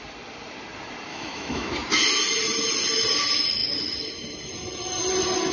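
Regional electric multiple-unit train rolling into the station. About one and a half seconds in, a loud high-pitched squeal of wheels and brakes sets in and keeps going. Near the end a steady lower tone comes up under it.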